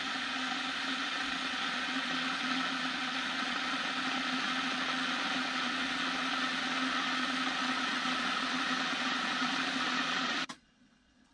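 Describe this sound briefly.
Stainless steel electric kettle heating water: a steady hiss that grows gradually louder as the water nears the boil.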